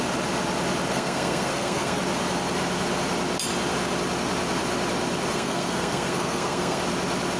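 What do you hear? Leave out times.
Loud, steady drone of running machinery in a ship's engine room, with a few constant hums under a wide hiss.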